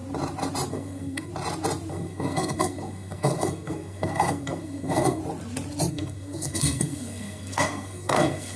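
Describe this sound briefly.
Large tailoring scissors cutting through net and blouse fabric: a run of repeated blade snips.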